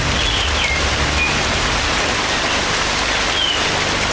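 Steady rain falling, an even hiss, with a few short high chirps scattered through it.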